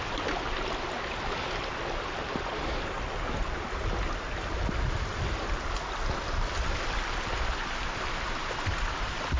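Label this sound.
water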